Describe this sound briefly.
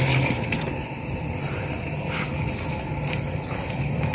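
A steady, high-pitched chorus of insects with several thin, unbroken tones.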